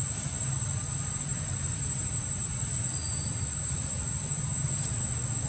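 A steady low rumble with a constant thin high-pitched whine above it, and a faint short chirp or two.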